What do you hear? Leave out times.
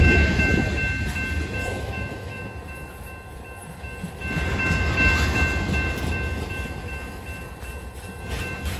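Freight train's boxcars rolling past, wheels clattering over the rails, with a steady high-pitched ringing tone running through the noise.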